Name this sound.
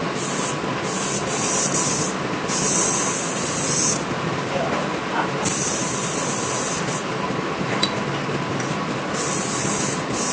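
hiss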